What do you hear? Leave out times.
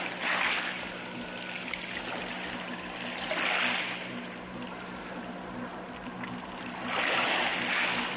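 Small sea waves washing up over a shingle beach of rounded pebbles and drawing back through the stones.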